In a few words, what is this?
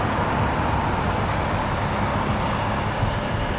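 vehicle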